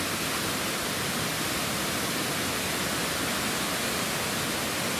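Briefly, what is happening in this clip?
Water rushing steadily over tiered waterfall cascades.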